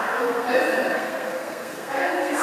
tondatei.de: klosterkirche roggenburg
klosterkirche, glocken, gebimmel
Roggenburg, Germany, 11 September 2010